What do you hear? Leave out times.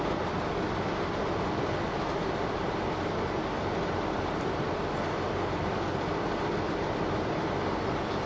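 Steady interior running noise of a city bus standing at a stop, its engine idling.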